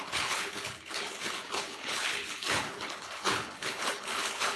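Lay's potato chip packets crinkling and crackling as they are handled and torn open, in irregular quick crackles, the sharpest about halfway through.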